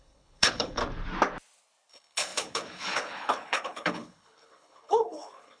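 Shotgun blast from inside a small hunting blind about half a second in: the shot that drops a tom turkey. After an abrupt cut to silence, more loud bangs and rustling follow.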